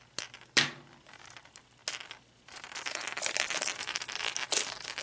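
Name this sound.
plastic wrap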